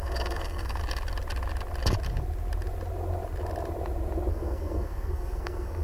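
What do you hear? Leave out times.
Jet ski running over open water.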